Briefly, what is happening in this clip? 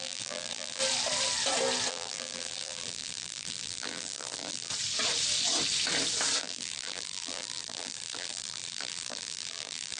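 Chopped aromatics sizzling in hot rendered pork fat in a steel wok, stirred with a metal spatula that scrapes and clinks against the pan many times.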